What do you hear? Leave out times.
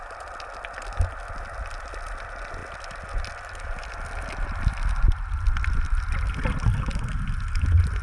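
Underwater sound picked up by a submerged camera: a steady watery hiss with scattered faint clicks and low rumbles of water moving past the housing.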